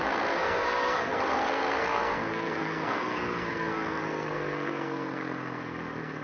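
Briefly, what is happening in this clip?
Matchless G50 single-cylinder racing engine revving hard through the gears, its pitch climbing and dropping back at each upshift.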